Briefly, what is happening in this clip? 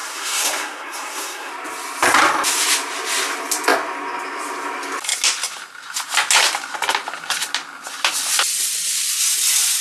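Sink-cleaning sounds: a pouch of sodium percarbonate handled, with clicks and knocks.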